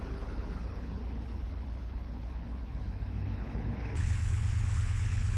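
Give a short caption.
Narrowboat engine running at tick-over in a filling lock, a low steady rumble under the rush of water pouring in through the lock paddles.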